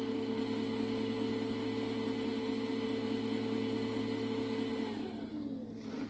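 Small DC cooling fan (a computer-style cooler) running steadily, then spinning down about five seconds in, its pitch falling as it slows to a stop: the thermostat has switched it off because the room is now within the raised 21-degree setpoint.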